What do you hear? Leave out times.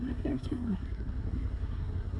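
Yamaha Ténéré 700's parallel-twin engine and rushing wind at cruising speed on an open road.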